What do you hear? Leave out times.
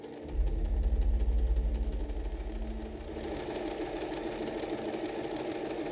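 Necchi Millepunti domestic electric sewing machine stitching piping cord into a fabric strip, running in stretches of changing speed.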